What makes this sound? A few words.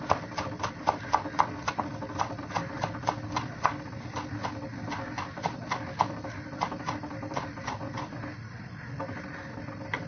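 knife chopping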